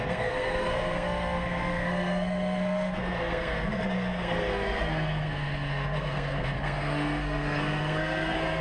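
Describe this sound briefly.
Porsche 911 GT3 R's naturally aspirated flat-six, heard from inside the cockpit, rising and falling in pitch as the car accelerates and slows, with sudden steps in pitch at repeated gear changes.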